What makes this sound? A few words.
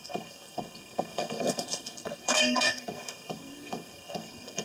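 ticking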